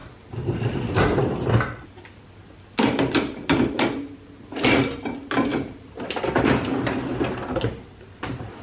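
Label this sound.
dishes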